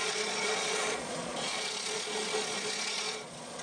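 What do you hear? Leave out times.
A gouge cutting the inside of a spinning Siberian elm bowl on a wood lathe: a steady, rough hissing cut over the lathe's steady hum.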